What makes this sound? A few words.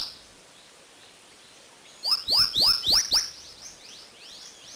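songbird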